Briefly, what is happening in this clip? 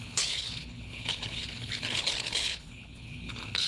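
Aerosol cans of shaving cream hissing as foam is sprayed out, in several spurts that stop and start again, two cans at times overlapping.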